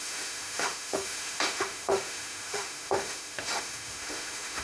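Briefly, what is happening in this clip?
Wooden spatula stirring diced chicken and onion frying in a nonstick wok: a steady sizzle, with irregular scrapes and knocks of the spatula against the pan.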